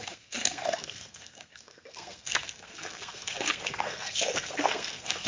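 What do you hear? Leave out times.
Shallow stream trickling and babbling over stones, a steady, irregular water sound.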